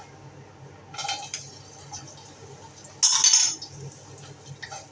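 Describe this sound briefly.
Oil frying in a stainless-steel wok over a gas flame.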